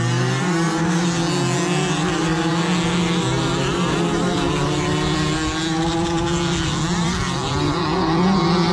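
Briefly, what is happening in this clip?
Small two-stroke moped engines running and revving, several at once, their pitch rising and falling.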